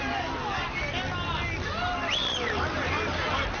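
Boxing arena crowd noise: many voices talking and shouting over a steady low rumble, with one high call rising and falling about halfway through.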